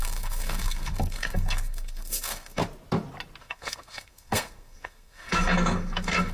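Hand clicks and metallic clanks from a planter's seed meter being taken apart over a metal bucket, three of them loud and ringing in the second half. A soft rattle of soybeans trickling into the bucket comes before them.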